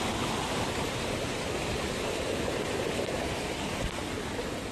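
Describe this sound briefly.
A small rocky creek in flood, its muddy water rushing and splashing over boulders and little drops in a steady roar of water, swollen after a night of heavy rain.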